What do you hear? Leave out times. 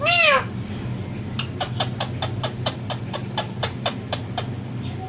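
Rose-ringed parakeet (Indian ringneck) calling in several loud bursts of arching, squawky calls that mimic a cat's meow, with short rising whistles and runs of rapid clicking chatter between them.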